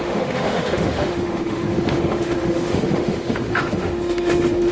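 Sportfishing boat's engine running with a steady hum, with water splashing and scattered knocks as a bluefin tuna is gaffed and hauled over the rail.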